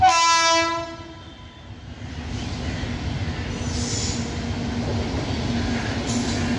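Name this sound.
train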